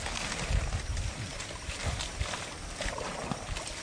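Water sloshing and splashing with the rustle of dense floating water plants being pulled and pushed aside by people wading in them, as irregular small knocks and low thumps.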